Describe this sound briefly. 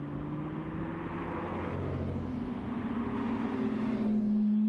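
Lamborghini Aventador's V12 through a straight-piped Akrapovič exhaust, revving and accelerating in several short cuts.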